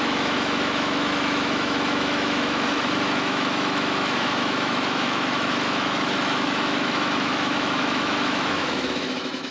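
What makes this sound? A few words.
lawn mower engine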